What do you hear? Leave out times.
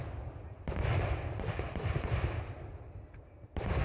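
Kerala temple-festival fireworks (vedikettu): a dense, rapid string of explosions, blast after blast.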